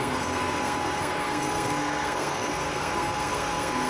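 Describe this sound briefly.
Steady machine hum with a faint, steady high whine, like a running fan or motor.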